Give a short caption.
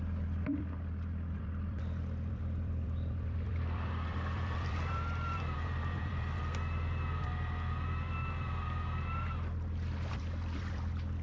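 A motor hums steadily while a boat is hauled up into a boat house.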